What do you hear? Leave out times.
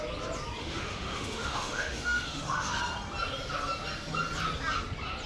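Many caged songbirds chirping and calling at once, a dense jumble of short high calls over steady background noise.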